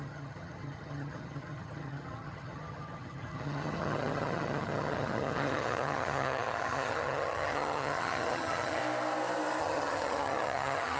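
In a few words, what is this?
drag car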